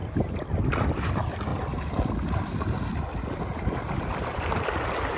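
River water rushing, a steady wash of noise with no distinct events.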